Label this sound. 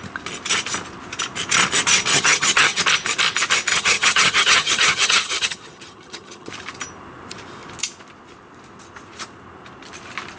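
hand saw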